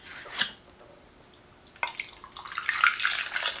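A shaken cocktail being poured from a metal cocktail shaker into a glass of ice: a splashing liquid pour that starts about halfway through and grows louder. A light click or two comes before it.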